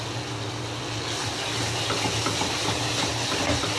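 A thick, grainy reduced-milk mixture sizzling in a non-stick pan while a wooden spatula stirs and scrapes it, with small crackles. It is being roasted until it dries, the last stage of cooking milk cake. The sizzle grows a little louder about a second in, over a steady low hum.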